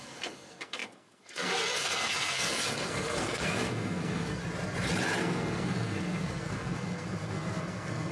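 The 1972 Chevrolet C10's factory 350 small-block V8 starting: a few clicks, then the engine catches about one and a half seconds in, is revved twice and settles into a steady idle. It runs great.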